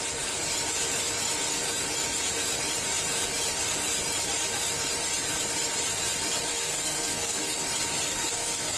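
Cormorant CR600 Electric drum coffee roaster running mid-roast: a steady, even whir with a faint constant hum, its drum turning the beans. There are no cracks yet, since the beans are nearing first crack.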